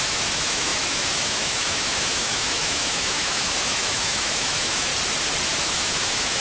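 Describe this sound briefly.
Loud, steady white-noise static hiss, brightest in the high end.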